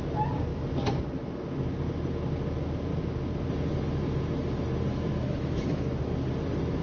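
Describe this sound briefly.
New Holland farm tractor's diesel engine idling steadily, with an even low drone.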